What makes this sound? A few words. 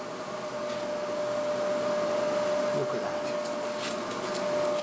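hammer on anvil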